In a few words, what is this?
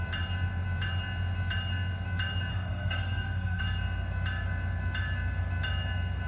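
train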